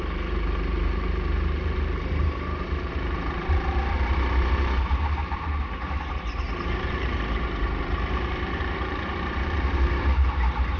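Go-kart running at speed around the track, heard from a camera mounted on the kart, with a steady heavy low rumble.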